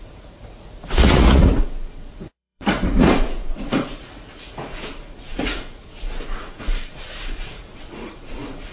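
A cardboard partition being knocked and rubbed as a cat pushes its head into a hole cut in it. One loud thud comes about a second in, then a run of softer, irregular knocks and scraping.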